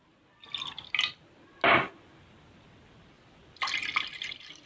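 Water poured from a clear glass cup into a wide nonstick pan, splashing in short spells, with one sharp knock about two seconds in.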